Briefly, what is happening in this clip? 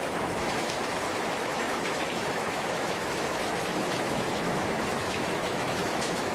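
Steady rain falling, an even hiss with a few faint drop ticks scattered through it.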